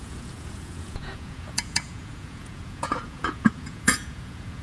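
Metal cookware clinking as it is handled at a campfire: a string of short sharp clinks and knocks of pot and lid, the last the loudest.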